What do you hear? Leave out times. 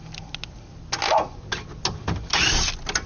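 A cordless drill-driver running in several short spurts as it backs screws out of a TV's plastic housing, with small clicks and knocks of the plastic parts between them.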